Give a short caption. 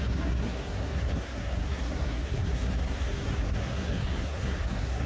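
Water pouring over a small concrete weir into the pool below: a steady rushing. A low rumble of wind on the microphone runs underneath.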